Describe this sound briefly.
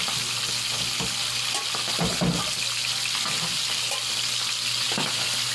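Salmon head pieces frying in hot oil in a pan.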